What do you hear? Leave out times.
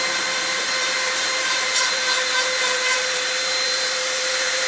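Handheld rotary tool with a small burr bit running at a steady high whine and grinding the steel of a machete blade just above its brass ferrule.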